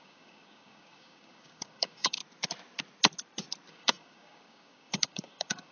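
Typing on a computer keyboard: a quick run of keystrokes, a pause of about a second, then a shorter second run.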